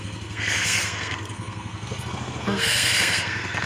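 Motorcycle engine idling with a steady, fast low throb. Two brief hissing noises come over it, about a second in and about three seconds in.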